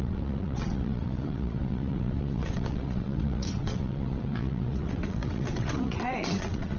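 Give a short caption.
Light clicks and clinks of plastic sewing clips and the bag's metal hardware as the bag is handled and clipped together, over a steady low hum.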